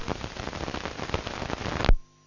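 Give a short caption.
Crackling static hiss with three sharp pops.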